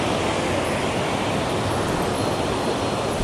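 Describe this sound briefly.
Rushing mountain stream tumbling over rocks.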